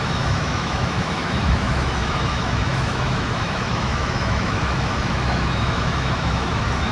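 Steady background rumble and hiss of workshop noise, with no distinct event standing out.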